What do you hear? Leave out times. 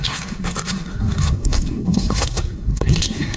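A person eating: food being torn apart and chewed, with a string of small crunching clicks.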